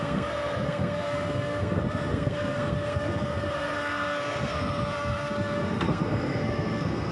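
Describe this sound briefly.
Longline fishing boat's engine running steadily, a constant drone with a held tone over a broad wash of noise.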